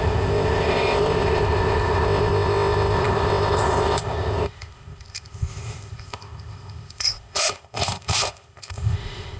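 A steady machine hum with several constant pitches cuts off abruptly about four seconds in. After that come a few sharp metal clinks and scrapes as parts are handled at the engine's crankshaft pulley, the loudest of them near the end.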